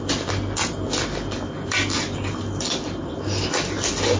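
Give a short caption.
Close-up crunching and chewing of raw cucumber.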